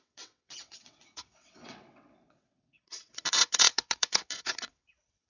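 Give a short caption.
Rustling and clicking in a wire bird cage's straw bedding as a toy candle is set down.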